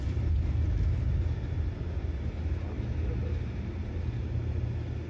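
Steady low outdoor rumble, with a few faint crackles of dry leaf litter near the start as a nine-banded armadillo roots through it.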